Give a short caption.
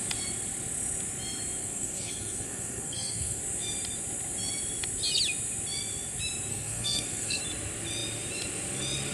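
Open bush ambience: a steady high hiss with many short, repeated bird chirps throughout and a couple of rising whistled notes.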